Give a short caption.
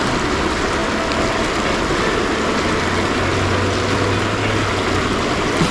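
A river flowing: a steady, even rush of moving water.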